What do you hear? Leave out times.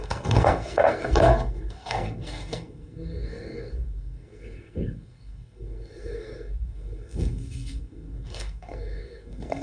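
Bars of soap and their plastic packaging handled by hand: scattered taps and clicks, with bursts of crinkling and tearing.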